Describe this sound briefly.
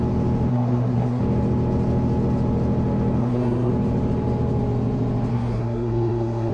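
Mercedes-Benz Citaro O530G articulated city bus with Voith DIWA 3 automatic transmission, heard from inside while under way: steady engine and driveline running.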